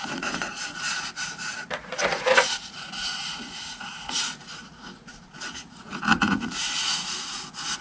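Fingers rubbing and scraping over the surface and cracked rim of an epoxy-filled oak bowl, with a few soft clicks; the bowl is coming apart along its crack.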